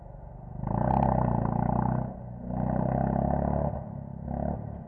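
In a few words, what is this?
motorcycle engine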